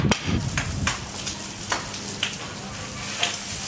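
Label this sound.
trowel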